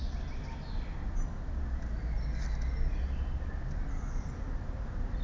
Soundscapes > Nature
Dendrophone is a site-specific sound installation by Peter Batchelor located in Alice Holt Forest, Surrey, UK, that transforms local environmental data into immersive sound textures. These recordings are made directly from the installation’s multichannel output and capture both its generative soundscape and the ambient natural environment. The sounds respond in real-time to three key ecological variables: • Humidity – represented sonically by dry, crackling textures or damp, flowing ones depending on forest moisture levels. • Sunlight energy – conveyed through shifting hissing sounds, juddery when photosynthetic activity is high, smoother when it's low. • Carbon dioxide levels – expressed through breathing-like sounds: long and steady when uptake is high, shorter and erratic when it's reduced. The installation runs on a DIY multichannel system based on Raspberry Pi Zero microcomputers and low-energy amplifiers.